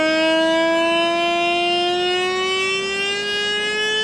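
Small speaker with a mirror glued on its cone, driven by a function generator, sounding a steady tone with many overtones whose pitch glides slowly upward as the generator's frequency is swept.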